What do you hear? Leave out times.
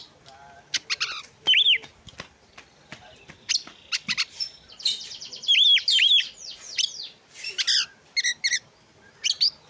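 Oriental magpie-robin singing: repeated phrases that open with a steady held whistle and break into quick high notes.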